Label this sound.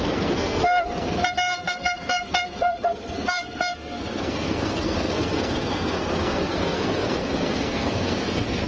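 train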